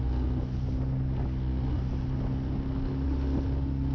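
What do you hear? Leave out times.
Small boat's outboard motor running steadily under way, with water splashing and rushing along the hull in choppy sea.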